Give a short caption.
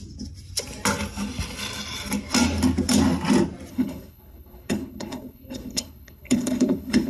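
Small screwdriver clicking and scraping against the metal terminal screws of a plastic smoke detector base, in irregular taps.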